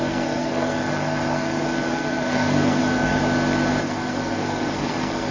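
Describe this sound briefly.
Steady hum and hiss from a running 1950s valve television receiver, a Minerva FS 43, between dialogue of the programme it is playing.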